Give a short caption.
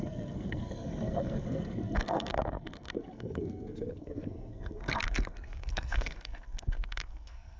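Muffled underwater gurgling as the camera rises through the bubbles of ascending divers.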